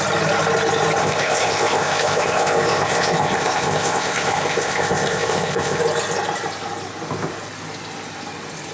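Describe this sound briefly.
Aquarium water rushing and gurgling through the filter plumbing, with a steady pump hum.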